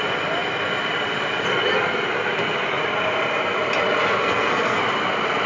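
Steady hiss and rumble of a hot flat griddle with sponge dosas cooking on it, with one sharp click about four seconds in.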